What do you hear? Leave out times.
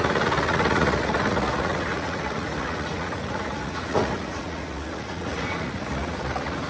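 MACREAT LDBX218 drum wood chipper running as branches are fed in, together with the Komatsu excavator's engine and the hydraulics working its grapple.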